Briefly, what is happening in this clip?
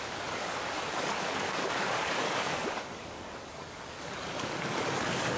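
Ocean surf.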